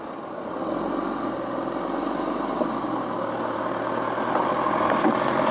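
Jeep Compass engine running at low speed as the SUV crawls over rocks, growing louder towards the end. A few sharp clicks and cracks of stones under the tyres come about four and a half seconds in.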